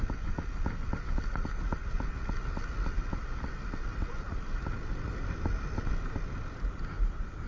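Fishing reel being wound in, a fast even clicking of about five clicks a second that thins out after the first few seconds, with wind buffeting the microphone.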